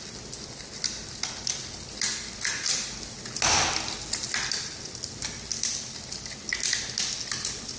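Wood fire burning in an open fireplace, crackling with many irregular small snaps and pops. One much louder pop comes a little under halfway through.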